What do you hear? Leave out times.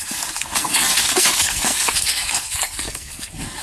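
Two animals grappling in deep wet mud: continual sloshing, slapping and churning of mud under their feet and bodies.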